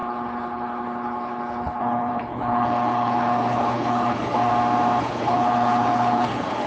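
Wahoo KICKR Headwind fan running, with a rush of air and a buzzing, pitched hum on top that cuts out briefly several times. This hum is the unwanted vibration noise of the fan. About two and a half seconds in, the fan steps up in speed and the airflow gets louder.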